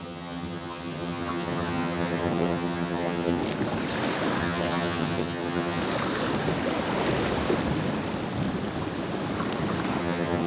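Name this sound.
water waves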